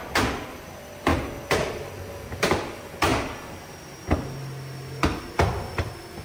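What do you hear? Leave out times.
Nissan R35 GT-R's twin-turbo VR38DETT V6 backfiring through its exhaust, a string of loud bangs as unburnt fuel ignites and shoots flames out of the tailpipes.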